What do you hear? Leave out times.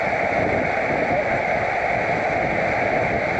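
Steady wind noise rushing over a helmet-mounted camera's microphone while riding a road bike.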